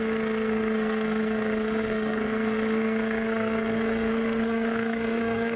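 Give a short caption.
A Tamiya RC buggy's electric motor and gears whine at a steady pitch while it drives along.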